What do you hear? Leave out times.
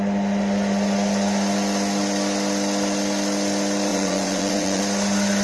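A 960-watt universal washing-machine motor starts up under a speed controller and runs free with a steady whine.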